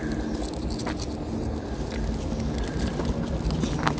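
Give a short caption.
Soft pattering and scattered light clicks.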